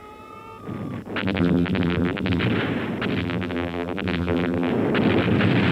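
A continuous barrage of explosions and gunfire with many sharp cracks, breaking out about a second in as a siren's falling tone fades away.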